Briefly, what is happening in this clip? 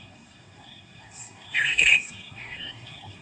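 Outdoor nature sound of birds calling over a steady, pulsing high insect trill.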